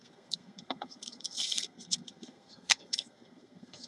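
Paper trading cards being handled: cards sliding and rustling against each other, with a few sharp clicks and taps as they are flicked and set down.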